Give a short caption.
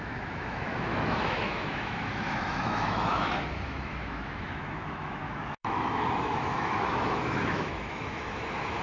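Expressway traffic: a continuous rush of tyre and engine noise that swells as cars pass below at speed and ebbs between them.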